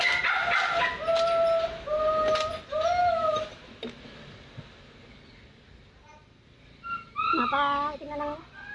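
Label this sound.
dog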